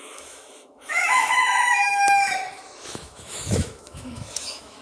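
A rooster crows once, about a second in: a single crow lasting about a second and a half that ends a little lower in pitch. A few low thuds follow.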